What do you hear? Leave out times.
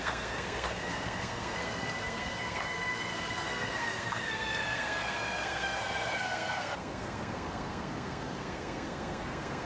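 A siren wails over steady street traffic noise, its pitch rising and falling slowly.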